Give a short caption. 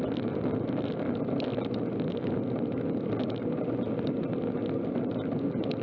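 Steady rush of road and wind noise from a road bike riding at speed, picked up by a camera on the bike, with a van driving close alongside.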